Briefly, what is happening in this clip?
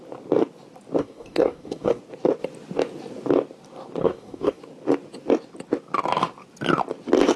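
A person chewing soft chalk close to the microphone.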